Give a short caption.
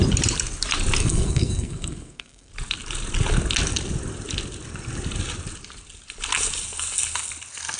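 Bicycle rolling over a forest dirt trail, its tyres crunching over dry leaves and ground, with a couple of sharp rattling clicks from the bike.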